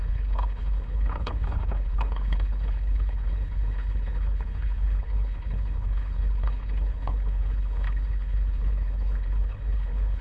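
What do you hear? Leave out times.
Steady low rumble and rushing noise of a sailboat under way on open sea.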